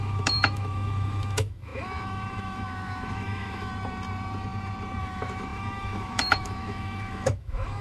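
Terelax shiatsu foot and calf massager running empty in Auto mode, a steady electric motor whine. Twice a short beep with a click comes as a panel button is pressed, and about a second after each the motor stops briefly and starts again at a slightly different pitch as the program changes.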